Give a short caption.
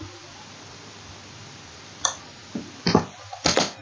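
Short clicks of a computer keyboard and mouse as a formula is edited.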